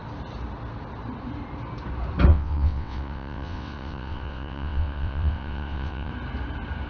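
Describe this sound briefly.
Electric commuter train pulling away from a station, heard from inside the car.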